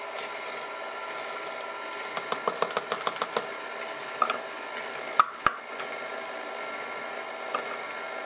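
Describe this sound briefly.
KitchenAid stand mixer motor running steadily on low speed, its beater turning through a stiff cream cheese batter.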